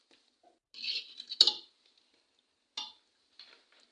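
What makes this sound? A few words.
ladle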